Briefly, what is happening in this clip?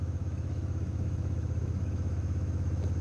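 An engine idling: a steady low drone with rapid, even firing pulses, slowly getting a little louder.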